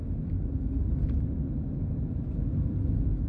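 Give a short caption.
Car driving along a city street, heard from inside the cabin: a steady low engine and tyre rumble.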